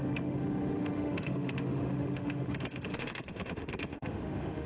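Tram running, a steady electric hum with quick sharp clicks of the wheels on the rails. The hum fades about three seconds in, leaving a flurry of clicks, and the sound cuts out for an instant a second later.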